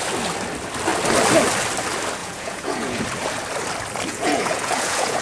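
Water splashing and sloshing at the boat's side as a hooked bull shark thrashes while being grabbed by the tail.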